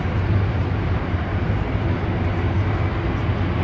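Large aircraft's engines running: a steady rush of engine noise with a low hum underneath.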